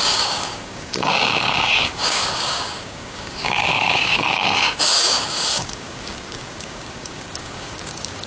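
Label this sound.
dog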